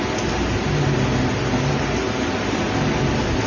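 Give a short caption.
A steady hiss with an uneven low rumble under it, with no distinct knocks or tool clicks standing out.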